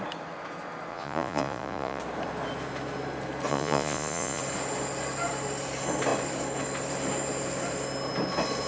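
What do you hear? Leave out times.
Diesel railcar running along the line, heard from inside the car: clicks of the wheels over rail joints.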